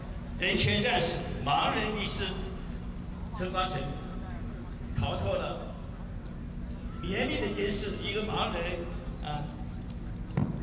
National Chiang Kai-shek Memorial Hall, Taipei - speech
Commemorate the Tiananmen Incident., Sony PCM D50 + Soundman OKM II
4 June, ~19:00